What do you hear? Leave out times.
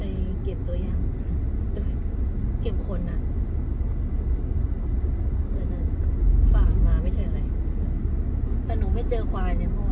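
Car driving on a road, heard from inside the cabin.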